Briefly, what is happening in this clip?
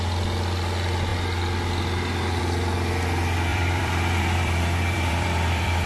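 A New Holland tractor's diesel engine runs steadily at a constant speed, close by, as the tractor pulls a rear-mounted paddy bund former through wet mud.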